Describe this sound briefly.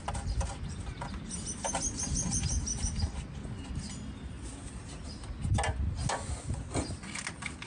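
Sharp metallic clinks and knocks from hand work at the timing-belt cover of a Ford 2.3 engine.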